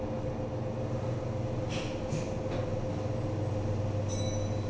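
Passenger lift car travelling upward between floors, heard from inside the car: a steady low hum with a fainter higher tone, and a few light clicks about two seconds in.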